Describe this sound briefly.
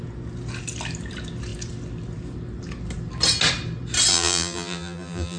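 Orange juice dripping into a glass blender jar as an orange is squeezed by hand.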